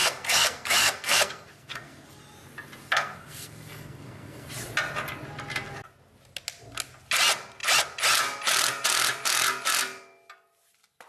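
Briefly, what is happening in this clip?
Workshop tool noise on motorbike parts: runs of quick scraping and clattering strokes.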